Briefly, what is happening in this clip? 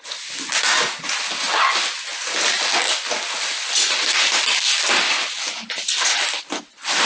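Plastic bubble wrap crinkling and rustling in irregular bursts as it is pulled off a flat cardboard-wrapped package, with scattered sharp crackles.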